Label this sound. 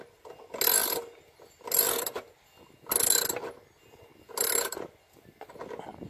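ratchet wrench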